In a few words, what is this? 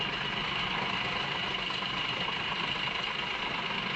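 wood chipper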